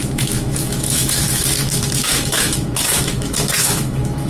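A 1998 Score football card pack's wrapper crinkling and tearing as it is picked up and ripped open by hand, with a run of sharp crackles about two to four seconds in.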